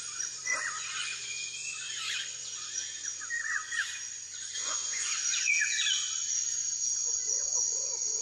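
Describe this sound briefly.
A steady, high-pitched chorus of insects with birds chirping over it: many short calls, some falling quickly in pitch, a few of them loud, and a lower call that drops in pitch late on.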